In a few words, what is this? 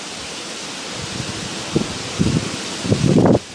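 outdoor ambience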